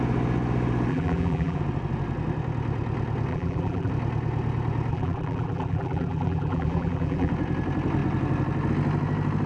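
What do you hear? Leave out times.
Farm Pro 2420 compact tractor's diesel engine running.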